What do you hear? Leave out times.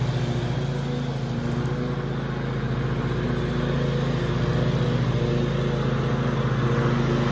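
Zero-turn riding lawn mower's engine running steadily as the mower drives across the lawn.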